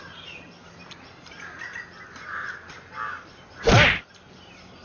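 A crow caws once, loud and harsh, about four seconds in, over faint bird chirping.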